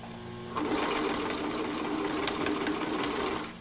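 Brother 2340CV coverstitch machine running at a steady speed for about three seconds, stitching elastic down on stretch fabric. It starts about a second in and stops shortly before the end.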